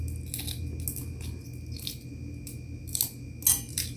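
Boiled egg being peeled by hand: the shell cracks and crackles in short, scattered bursts, the loudest about three and a half seconds in, over a steady low hum.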